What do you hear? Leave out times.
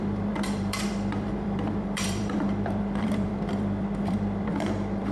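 Metal spatulas tapping and scraping on the frozen ice cream and the steel cold plate of a rolled-ice-cream machine.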